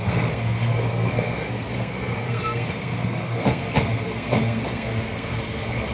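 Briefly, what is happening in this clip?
Inside a moving Class 323 electric multiple unit.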